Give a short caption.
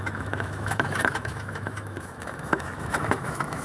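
Truck driving on a rough dirt road, heard from inside the cab: the engine runs with a steady low hum while loose parts in the cab rattle and clatter continuously over the bumps.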